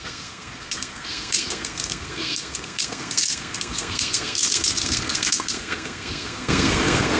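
Aluminium tent pole being taken apart and folded, its sections clicking and clinking against each other in a run of light metallic clicks. Near the end a steady rush of wind noise on the microphone takes over.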